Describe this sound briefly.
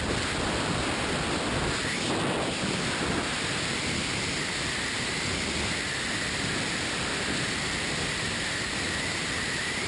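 Freefall wind rushing over the microphone of a tandem skydiver's wrist-mounted camera.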